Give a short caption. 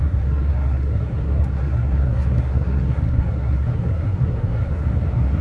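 Car driving along, heard from inside the cabin: a steady low engine and road drone with tyre noise.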